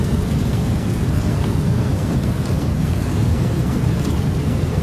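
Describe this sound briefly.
Steady rain-and-thunderstorm ambience used as a masking track: a deep, even rumble with a hiss of rain above it, unchanging in level.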